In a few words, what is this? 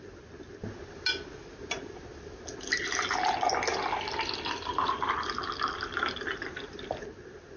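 pouring liquid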